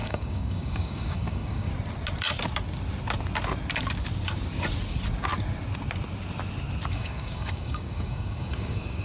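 Scattered clicks and knocks, the sharpest about two and a half seconds in, over a steady low rumble, from stepping and handling the camera among wet rocks in a shallow pond. A faint steady high whine sits underneath.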